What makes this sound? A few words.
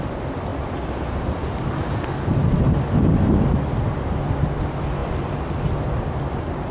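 wind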